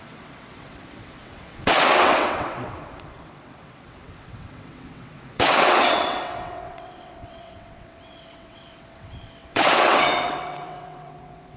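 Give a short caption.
A .22 Long Rifle revolver, the stainless nine-shot Taurus Model 94, fired slowly at a steel gong.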